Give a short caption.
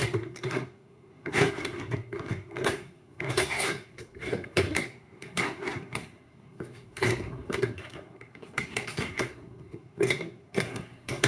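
Steel parts of a Norinco Type 56 AK rifle clicking, sliding and clacking as it is put back together: the bolt carrier and gas piston worked in the receiver.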